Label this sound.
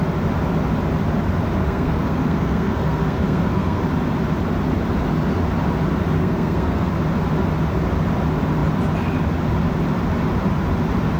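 metro train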